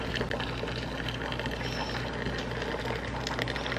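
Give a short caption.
Boiled vegetable dye water poured from a metal pot through a mesh strainer into a glass jug, a steady trickling pour. It comes in separate pours.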